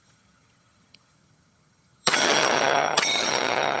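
Three shots from a Glock 20 Gen 5 10mm pistol, a little under a second apart, starting about two seconds in. Each shot is followed by the ringing of struck steel targets, which carries on between the shots.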